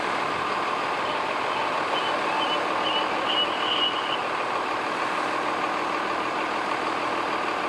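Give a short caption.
Fire engine's diesel engine running steadily at the pump panel while pumping water to the hose lines.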